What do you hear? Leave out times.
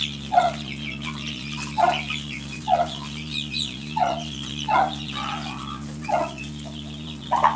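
A brood of Silkie and hybrid chicks peeping in a high, busy chorus.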